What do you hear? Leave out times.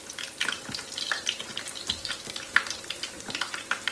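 Spice-coated tilapia pieces frying in hot vegetable oil, with parsley leaves in the oil: a sizzle made of many small, irregular crackles and pops.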